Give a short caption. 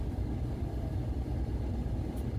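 Car driving along a road: steady low rumble of engine and tyre noise, unbroken throughout.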